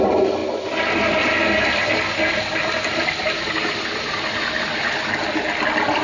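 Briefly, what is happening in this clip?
An American Standard Madera toilet flushing through its flushometer valve.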